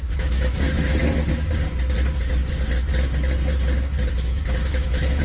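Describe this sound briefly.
Small-block Chevy V8 in a Chevrolet C10 pickup running loud through its Flowmaster mufflers.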